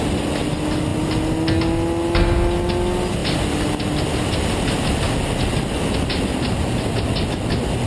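Suzuki Bandit motorcycle's inline-four engine running at road speed under heavy wind noise on the camera microphone. Its pitch rises steadily for about three seconds, then drops about three seconds in and sinks under the wind.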